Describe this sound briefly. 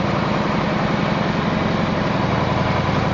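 Engine of a six-wheel-drive trial truck running under load as it crawls over rocky ground.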